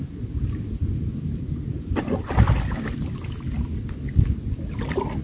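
Water splashing and sloshing around a person wading chest-deep, louder from about one and a half seconds in as a rubber boot is lifted out of the water and tipped. A low wind rumble runs underneath.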